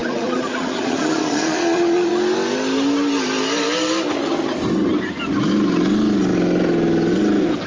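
Rock-racing buggy engine revving hard under load, its pitch climbing steadily for about four seconds; after a short break it revs up and down in several surges.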